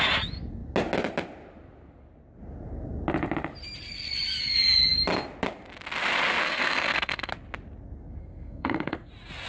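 Grand Patriot 'Joker' 500-gram, 36-shot consumer firework cake firing shot after shot. Each shot lifts with a dull thump, then breaks in a hissing, crackling shower and sharp bangs. A high whistle sounds for a second or two about three seconds in.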